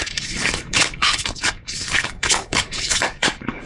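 A deck of oracle cards being shuffled by hand: a quick, uneven run of card snaps, several a second.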